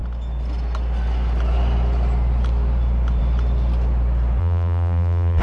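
A heavy demolition machine's engine running steadily: a deep, even rumble with a faint hum above it and a few light clicks.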